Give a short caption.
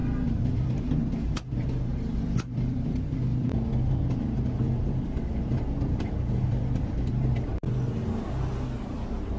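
Steady low motor hum, even in pitch, broken by three brief drop-outs.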